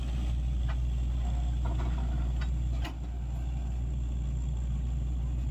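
Truck-mounted borewell drilling rig running with a steady, loud low engine drone. A few short sharp knocks sound in the first three seconds.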